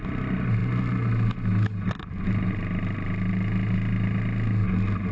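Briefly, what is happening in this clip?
KTM trail bike engine running while ridden over a rough gravel forest track, its pitch rising and falling with the throttle, with frequent knocks and rattles from the bumps.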